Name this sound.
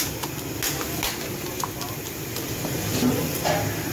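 dough slapping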